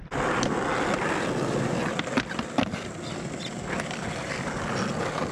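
Skateboard wheels rolling over rough asphalt: a steady gritty rolling noise that starts abruptly just after the start, with scattered short clicks and knocks.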